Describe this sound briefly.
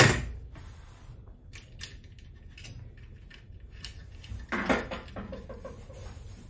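Clinks and knocks of a wrench and metal parts as an electric scooter's front wheel is refitted to its fork.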